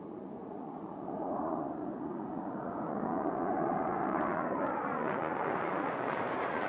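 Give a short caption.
Jet engine of a de Havilland Venom (its single Ghost turbojet) running loud, with pitch slowly gliding.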